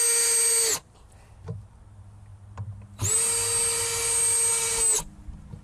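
Cordless drill driving screws into wood: the motor whines steadily and stops about half a second in, then runs again for about two seconds from about two and a half seconds in, spinning up at the start and winding down at the end.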